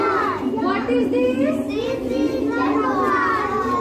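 A group of toddlers chattering and calling out at once, many high voices overlapping without a break.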